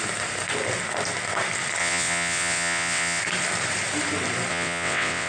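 Cabbage pakoda batter deep-frying in hot oil: a steady sizzle with sharp pops and crackles every second or so as pinches of batter are dropped in.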